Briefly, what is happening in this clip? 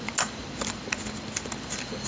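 Small sharp metal clicks and ticks from a hex driver working the centre screw of an aluminium RC servo saver.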